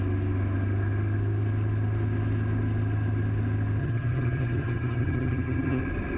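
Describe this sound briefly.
1998 Triumph Sprint 900's three-cylinder engine running at a steady cruise, with road and wind noise.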